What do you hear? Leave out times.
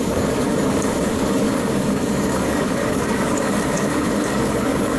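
Water-cooled Stirling engine running steadily at speed on its propane burner, turning its small DC generator: an even hiss and whir with a faint steady hum.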